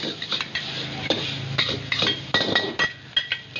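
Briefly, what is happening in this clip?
Metal wok ladle and spatula scraping and clanking against a steel wok as fried rice is stir-fried, in quick irregular strokes, some with a short metallic ring. A gas wok burner runs steadily underneath.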